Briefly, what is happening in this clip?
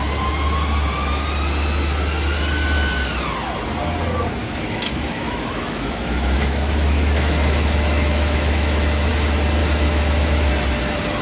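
EMCO Turn 425 MC CNC twin-spindle lathe running: a whining drive tone that glides up in pitch, holds, dips and rises again several times, over a steady machine hum.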